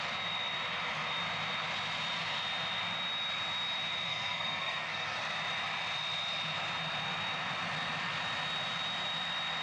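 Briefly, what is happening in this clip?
Airbus A300-600ST Beluga's General Electric CF6-80C2 turbofans running at taxi power as the aircraft taxis close by: a steady jet noise with a high, constant fan whine.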